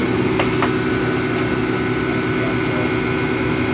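Steady outdoor background noise: a low hum under a high, even hiss, with two light knocks about half a second in.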